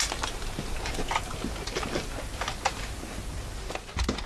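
Rifle being handled in the hands: irregular sharp clicks and taps, about a dozen, the loudest about half a second in and again past the middle.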